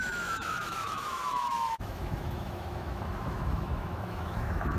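Fire truck siren in a single wail that holds steady briefly, then falls in pitch. It cuts off abruptly about two seconds in, and a steady low rumble of wind noise follows.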